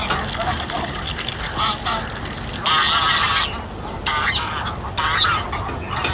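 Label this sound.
goose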